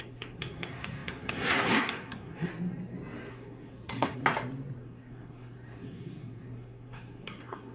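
A spoon clinking and scraping in a jar of banana baby food: a quick run of light taps, then a louder scrape about two seconds in and another about four seconds in, with a few more clinks near the end.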